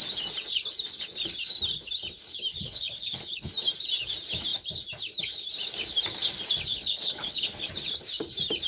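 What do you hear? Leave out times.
A flock of young chickens (growing chicks) peeping continuously: many short, high chirps overlapping without a break.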